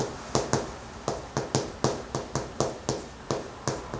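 White chalk tapping and scraping on a chalkboard as handwriting is written, a quick run of short, sharp taps at about four a second.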